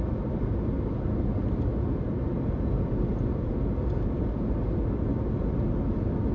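Steady low road and tyre rumble inside the cabin of a moving Toyota Prius.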